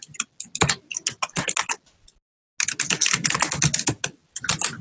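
Typing on a computer keyboard: quick runs of keystrokes, with a pause of about a second near the middle.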